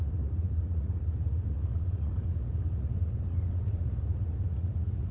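Steady low rumble with no distinct events.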